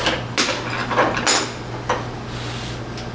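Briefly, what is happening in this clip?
Pipe wrench on the gas-line union of a cooking range, working the union loose.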